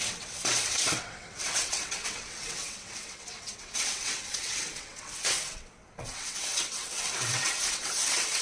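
Stack of paper kites being handled and leafed through: thin kite paper rustling and crinkling, with a few sharp knocks, the loudest two about half a second in.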